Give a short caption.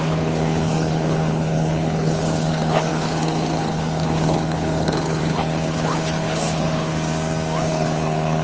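Small model-aircraft engine idling steadily at one even pitch.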